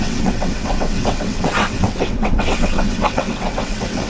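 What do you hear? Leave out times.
A person eating rice and grilled chicken by hand, with soft chewing and lip-smacking heard as many small, irregular clicks.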